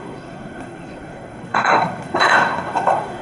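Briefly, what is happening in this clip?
Kitchenware clattering against an enamel cooking pot.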